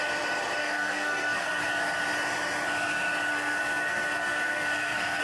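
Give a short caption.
Craft heat tool blowing hot air steadily: an even rush of air with a thin, steady whine on top. It is drying a wet watercolor wash on paper.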